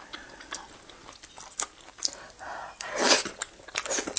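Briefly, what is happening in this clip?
Close-miked eating of a bowl of noodles in spicy soup.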